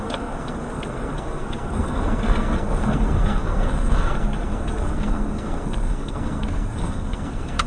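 Road and engine noise inside a minivan's cabin, growing a little louder about two seconds in, with a turn-signal indicator ticking evenly throughout.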